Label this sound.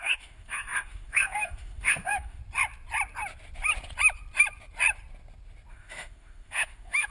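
dog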